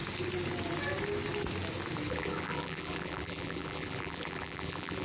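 Sliced onions with dals, peanuts, chillies and curry leaves frying in hot oil in a kadai: a steady sizzle scattered with small crackles and pops. There is one sharp knock about one and a half seconds in.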